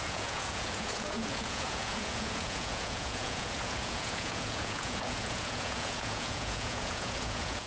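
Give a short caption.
Steady rain on the campsite, with the rustle of a nylon tarp being unpacked and dragged out.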